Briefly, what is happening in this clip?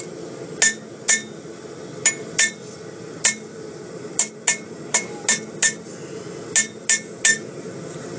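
Hand hammer striking hot steel on an anvil while a knife blade is forged, each blow ringing briefly.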